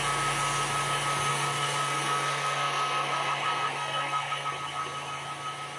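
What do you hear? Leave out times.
Electric stand mixer running at speed, its whisk attachment beating eggs and sugar in a steel bowl.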